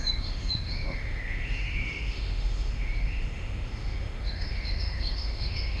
all the mornings of the ... - jun 21 2013 friday 04:26
Maribor, Slovenia, 21 June